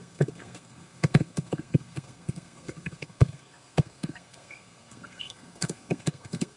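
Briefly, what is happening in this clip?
Computer keyboard typing.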